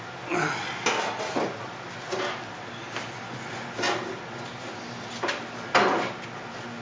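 Metal clanks and clinks as the Wheel Horse garden tractor's steel rear deck lid is handled and set back in place: a string of separate knocks and rattles, the loudest near the end.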